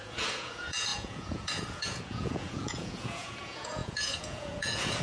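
Metal spoon and fork clinking and scraping on a ceramic plate while eating, about half a dozen sharp clinks.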